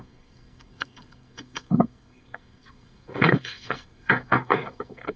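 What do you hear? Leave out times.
Small metal parts of a bayonet handle being fitted and handled.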